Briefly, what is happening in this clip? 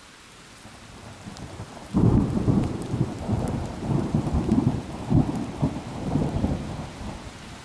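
A roll of thunder.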